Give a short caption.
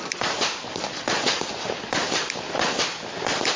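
Klasek 'Fireworks show 268' firework battery firing.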